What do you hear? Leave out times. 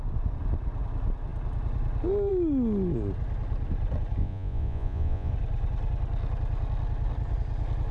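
Yamaha FZ-07 motorcycle's parallel-twin engine running at low speed, heard on board.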